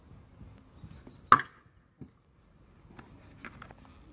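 A stunt scooter clacks sharply on the concrete of a skatepark bowl about one and a half seconds in, then a few lighter knocks follow.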